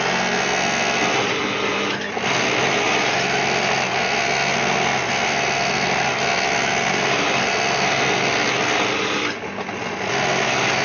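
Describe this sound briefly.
Industrial overlock sewing machine (serger) running in spurts as fabric pieces are fed through, easing off briefly a couple of times, over the steady hum of other sewing machines.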